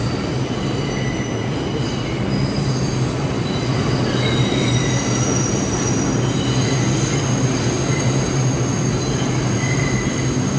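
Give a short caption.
R142 subway train running along a sharply curved station track, its wheels squealing against the rails in several high pitches that shift and overlap, over a steady rumble of wheels.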